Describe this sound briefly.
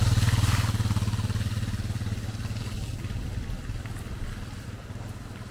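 An engine passing by.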